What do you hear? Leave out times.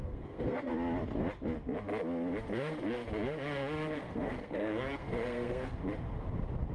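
Dirt bike engine revving up and down as it is ridden hard along a bumpy woods trail, the pitch rising and falling constantly.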